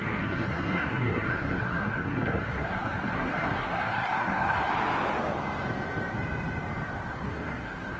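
Sirens of fire brigade diving-team vans on an urgent run, sounding steadily as they drive away and slowly fading. A car passes close by midway, over the engine and tyre noise of the road.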